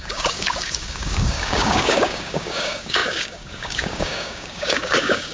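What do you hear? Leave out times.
A hooked rainbow trout splashing at the surface as it is drawn into a mesh landing net, with water sloshing through the net.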